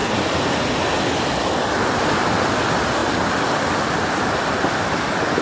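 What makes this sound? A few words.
river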